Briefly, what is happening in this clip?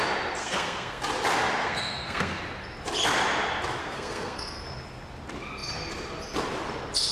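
Squash rally.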